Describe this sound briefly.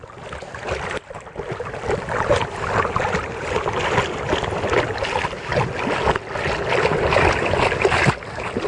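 Sea water sloshing and splashing right at a camera held at the surface beside a swimming dog.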